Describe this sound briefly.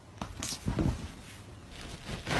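Cats sparring on a sofa: faint, scattered taps and soft scuffling of paws.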